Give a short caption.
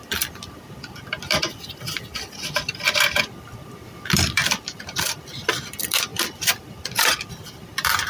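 Irregular metallic clicks and clinks from a car stereo's sheet-metal chassis being handled and unscrewed by hand, with loose screws and a screwdriver set down on a workbench.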